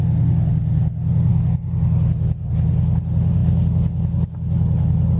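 Jeep wagon's engine running loud and steady under load while its tyres spin in snow, with the vehicle stuck and being pulled out on a tow strap.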